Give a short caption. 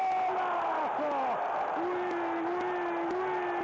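Spanish-language football commentator's goal call.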